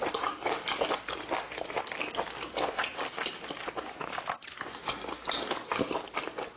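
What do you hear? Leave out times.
Close-miked chewing of a mouthful of braised kimchi and pork: rapid, irregular mouth clicks.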